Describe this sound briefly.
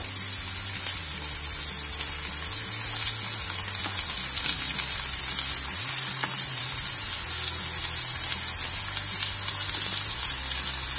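Potato and eggplant slices frying in hot oil in a nonstick pan: a steady high sizzle with small crackles.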